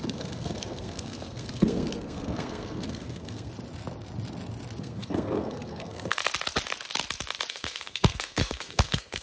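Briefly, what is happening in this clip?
Fireworks fizzing and crackling.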